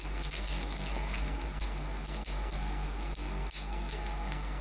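Small, sharp clicks and clinks from a wood-and-metal link watch bracelet being flexed and folded in the hands, a scattered run in the first two seconds, then three louder clicks between about two and a half and four seconds in.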